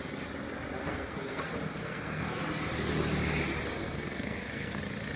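Steady street background noise: a low engine hum from motor traffic, with wind noise on the microphone.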